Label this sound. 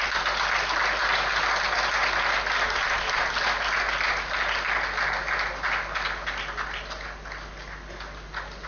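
applause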